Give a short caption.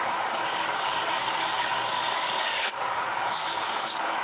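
Hole saw in a large drill press cutting slowly through 1-inch-thick steel flat bar.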